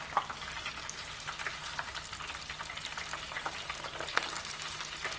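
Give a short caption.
Tempura-battered prawns deep-frying in hot oil.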